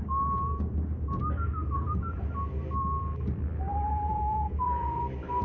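A person whistling a short tune, the notes stepping up and down with small slides between them and a longer, lower held note about three and a half seconds in, over a steady low hum.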